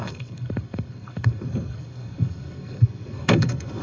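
A walleye being lifted by hand out of the water over the side of an aluminium boat: splashing and scattered knocks against the hull, then a short burst of sharp clattering near the end, the loudest part.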